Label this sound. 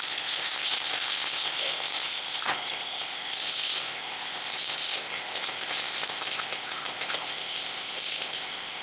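plastic wrapper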